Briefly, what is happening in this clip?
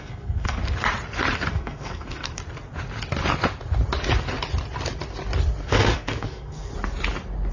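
A cardboard box of colored pencils being handled and turned over: scattered rustles, crinkles and light knocks of the packaging.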